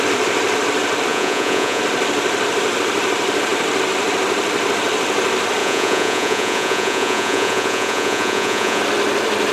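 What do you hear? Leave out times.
Bosch PBD 40 bench drill press running with an adjustable circle cutter cutting a round hole through a board.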